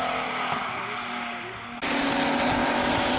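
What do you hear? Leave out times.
BMW E30 rally car's engine under hard acceleration.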